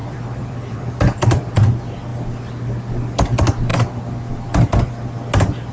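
Computer keyboard typing: short clusters of a few sharp keystrokes with pauses between, as numbers are keyed in and entered, over a faint steady low hum.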